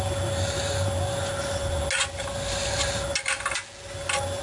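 A few light metal clinks and taps as the oil-pan drain plug and hand tools are handled, starting about halfway through, over a steady low hum with a faint steady tone.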